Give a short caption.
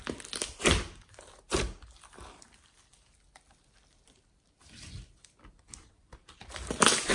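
Hands stretching, folding and squeezing a large lump of glossy slime mixed with clay and glitter, giving dense runs of small sticky crackles and pops.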